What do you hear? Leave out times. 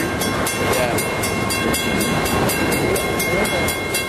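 Freight train of autorack cars rolling past at speed: a steady rumble and rattle of steel wheels on the rails, with a fast regular ticking and a faint steady high ringing over it.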